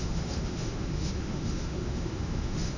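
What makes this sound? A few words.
drawing on paper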